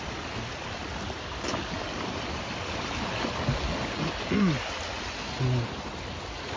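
Steady rush of the fast-flowing River Ness, with a short falling sound about four seconds in.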